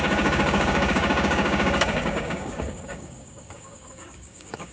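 Tata Ace Mega mini-truck's engine idling, heard inside the cab. A click comes about two seconds in, and the engine dies away over the next second. What is left is a faint high steady tone and a few small clicks.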